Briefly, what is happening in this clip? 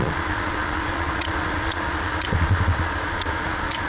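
Computer mouse clicking: scattered short sharp clicks over a steady hum.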